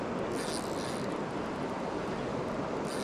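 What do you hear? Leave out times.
Steady rushing of a river's flowing water.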